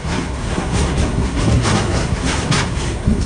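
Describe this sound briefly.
Freight train of flat wagons loaded with steel coils rolling past, wheels rumbling and clacking on the rails.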